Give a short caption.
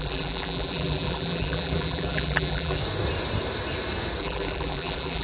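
Steady high chorus of night insects, with scattered crackles and pops from a burning log fire.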